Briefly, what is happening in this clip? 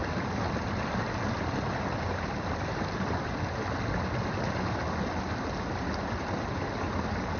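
Shallow river water running steadily over and around a low concrete slab, with white water where it spills off the edge.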